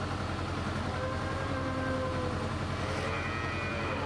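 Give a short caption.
Cattle lowing in a dairy shed.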